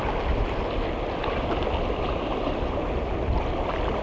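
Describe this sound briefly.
Sea water washing and lapping in the rocky shallows, a steady wash with no single loud event.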